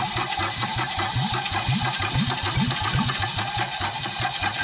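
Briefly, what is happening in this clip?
A Yanmar 3JH3E three-cylinder marine diesel cranking on its starter with starting fluid sprayed into the intake, chugging in a fast even rhythm as it begins to fire and run.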